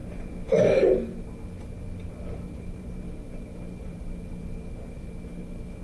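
A single short cough about half a second in, then quiet room tone with a faint steady hum.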